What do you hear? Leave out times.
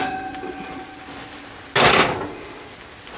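A cast iron baking dish is pulled out of an oven with a metal scrape and brief ringing.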